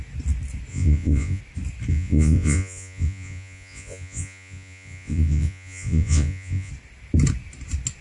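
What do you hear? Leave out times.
Fingers working a stuck float loose from a Weber IDA carburetor body: faint, irregular small knocks and clicks of light metal parts being handled.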